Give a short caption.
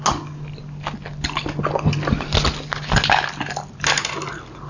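Close-miked eating sounds: wet chewing, mouth clicks and occasional crunches of chocolate and sweets, irregular throughout, over a faint steady low hum.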